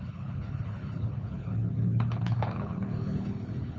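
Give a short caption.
Sharp metallic clinks and taps of hand tools against a car air-conditioning compressor's clutch pulley and plate during reassembly, several scattered strikes over a steady low rumble.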